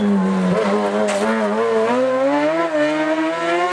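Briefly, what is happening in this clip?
Sports prototype race car's engine coming off a hairpin.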